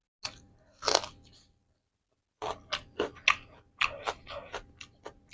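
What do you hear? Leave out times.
Close-miked eating sounds of a person chewing a handful of rice and egg curry: irregular wet chewing, smacking and clicking.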